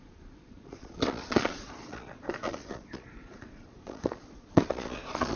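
Cardboard toy box handled and turned over in the hands: scraping and tapping of the cardboard in two bursts, one about half a second in and one about four and a half seconds in, with a few light knocks between.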